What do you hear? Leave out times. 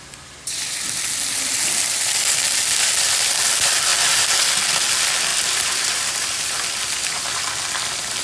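Sprite added to hot oil, garlic and onions in a wok, which sizzle loudly.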